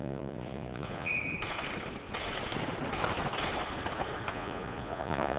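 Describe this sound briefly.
Ice hockey play on an indoor rink: skates scraping the ice and sticks clacking around a faceoff.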